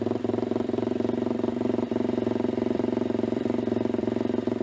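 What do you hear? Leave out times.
Racing motorcycle engine running steadily at idle, with the bike up on a rear paddock stand, holding an even pitch with no blips of the throttle.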